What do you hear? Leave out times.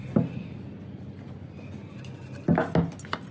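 Scattered light clinks and knocks of a tape measure, metal square and pine boards being handled on a wooden workbench while timber is marked out.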